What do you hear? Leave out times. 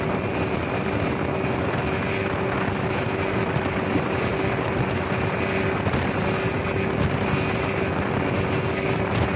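Outboard motor driving a long river boat at speed, with water rushing along the hull and wind on the microphone.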